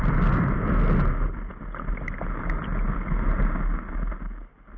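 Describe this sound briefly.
Sea wave washing over a camera set low on the beach: loud churning, rushing water right at the microphone, starting suddenly.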